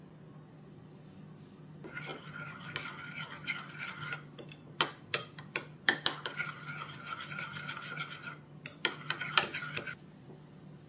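Metal spoon stirring a thick creamy sauce in a small glass bowl: a steady wet scraping that starts about one and a half seconds in, with several sharp clinks of the spoon against the glass in the middle, stopping shortly before the end.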